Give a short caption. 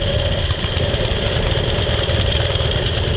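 Vintage mini bike's small Briggs & Stratton single-cylinder engine running steadily while riding, easing off briefly a couple of times.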